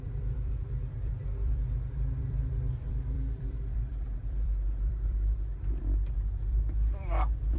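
Volkswagen LT 28 van's engine idling, a steady low rumble heard from inside the cab.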